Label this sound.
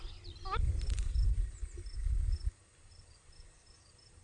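birds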